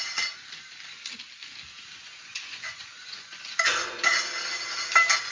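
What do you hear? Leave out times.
Small battery-powered toy car with a worm-gear drive whirring as it drives on a tile floor: a steady high motor-and-gear whine with a few clicks.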